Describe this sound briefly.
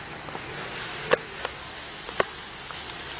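Hail falling in a steady, dense patter on surfaces.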